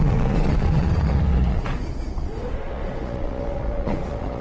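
Motorcycle engine running at low revs for the first couple of seconds, then stopping. This is followed by a steady single high tone that rises at its start and holds level, with a click partway through.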